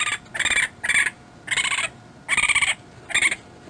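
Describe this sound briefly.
Japanese raccoon dog calling.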